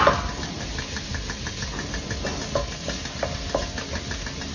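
Chopped garlic sizzling in hot oil in a stainless steel wok, with a wooden spatula scraping and tapping against the pan as it is stirred. There is one louder knock of the spatula on the metal about a quarter second in.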